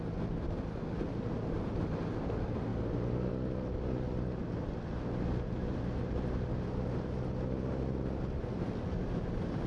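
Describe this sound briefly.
Motor scooter engine running steadily at road speed under dense wind and road rush, the engine note shifting up and down in pitch a few times.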